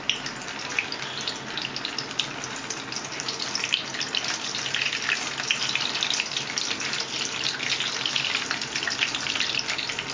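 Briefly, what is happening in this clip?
Chicken sausages sizzling and crackling in hot oil in a frying pan, just after going in to shallow-fry.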